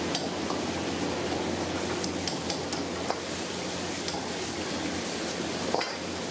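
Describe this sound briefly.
Vegetable Manchurian being stir-fried in a steel wok, sizzling steadily, while a metal ladle scrapes and clanks against the wok several times.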